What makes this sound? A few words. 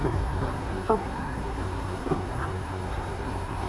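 winch cable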